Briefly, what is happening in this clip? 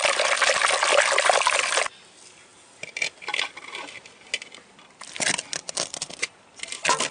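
Shelled paddy-field snails being rubbed with salt and water in a clay pot to strip their slime.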